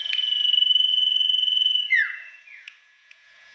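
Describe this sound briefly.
Caged sirtu songbird singing loudly.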